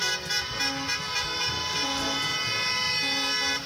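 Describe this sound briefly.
Horns of school buses honking, several overlapping into a near-continuous blare, with shorter honks starting and stopping over a held one.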